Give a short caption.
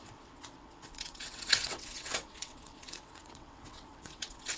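Foil packs of Panini Contenders football trading cards being torn open and crinkled, one after another.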